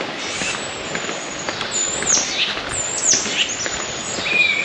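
Woodland birds calling: two quick high notes that each sweep downward, about a second apart near the middle, then a steady high whistled note near the end. Faint footsteps on a dirt trail sound under them.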